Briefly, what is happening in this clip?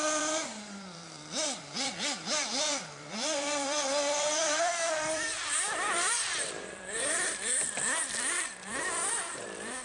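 Small nitro glow engines of RC buggies revving and buzzing at a high pitch, rising and falling with the throttle as the cars run.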